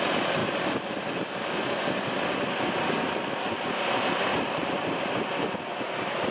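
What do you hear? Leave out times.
Motorcycle engines running at riding speed, their pitch drifting up and down as the bikes speed up and slow.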